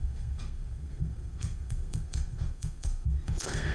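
About half a dozen light, irregular clicks and taps, the sharpest one a little before the end, over a low steady hum.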